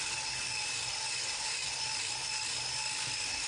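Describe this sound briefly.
Electric hand mixer with whisk beaters churning a thick spread. It starts in a few short bursts, each spinning up in pitch.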